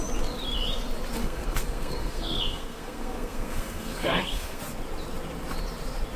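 Honeybees buzzing around an open hive, a steady hum.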